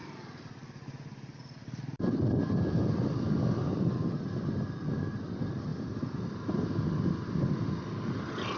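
Motor scooter running as it rides past, then, after a cut about one and a half seconds in, the ride heard from on the scooter: the engine hum under louder, uneven wind and road rumble on the microphone.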